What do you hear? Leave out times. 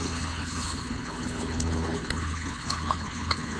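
A steady low engine-like hum.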